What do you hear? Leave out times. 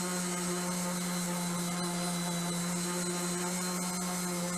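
Corded DeWalt random orbital sander running at full speed against a rough wooden board: a steady motor hum under the hiss of the sanding disc on the wood.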